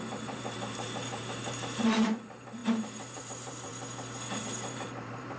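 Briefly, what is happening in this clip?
A metal-working machine tool running steadily, cutting metal, with a constant hum and a fast, regular pulsing.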